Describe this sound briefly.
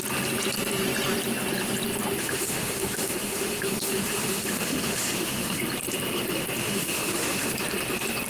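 Bathroom tap running steadily, its water streaming out of a whale-shaped spout into the sink basin, with irregular small clicks and splashes as a cat laps at the stream with its tongue.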